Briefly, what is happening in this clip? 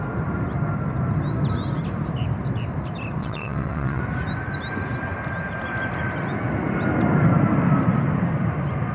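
Four-engined Qantas Airbus A380 (Rolls-Royce Trent 900 engines) on approach to land.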